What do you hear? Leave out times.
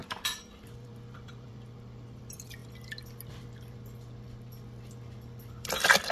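Soy milk and water being poured into a plastic blender jar of oats and cashews, amid clinks and knocks of measuring cups and containers against the jar and counter. A few sharp knocks stand out.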